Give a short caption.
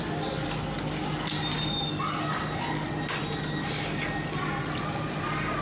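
Close-up eating sounds of a man eating rice with fish curry and dal by hand: wet chewing and mouth noises, with scattered small clicks as his fingers mix rice on a steel plate. A steady low hum runs underneath.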